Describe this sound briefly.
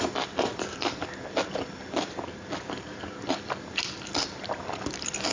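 Mouth sounds of eating chow mein noodles: steady wet chewing with many quick smacks and clicks, and several short slurps scattered through.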